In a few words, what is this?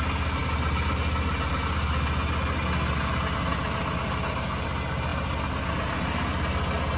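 motorcycle engine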